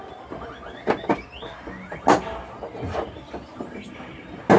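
Handling knocks from a flat-screen LED TV being moved about on a tiled floor: a few sharp, separate knocks, a pair about a second in, the loudest just after two seconds, and two close together near the end.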